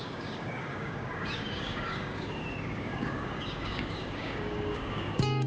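Birds calling outdoors over a steady background of outdoor noise. An acoustic guitar starts strumming about five seconds in.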